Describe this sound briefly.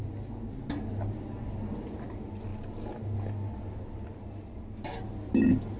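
A hand mixing crumbly flour and ghee in a stainless steel bowl: soft rustling and scraping of fingers against the steel.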